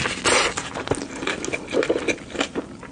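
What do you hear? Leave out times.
Close-miked biting and chewing of a burger.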